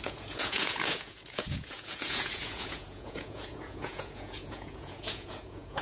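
Cardboard and plastic packaging of a Google Home Mini being handled: rustling and crinkling, with a cluster of louder, sharp rustles about a half to one seconds in, then softer, irregular handling noise.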